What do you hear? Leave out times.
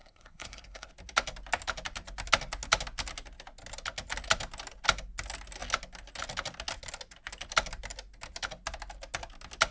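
Continuous typing on a Leading Edge 8815K keyboard with Keytek inductive key switches and PBT keycaps.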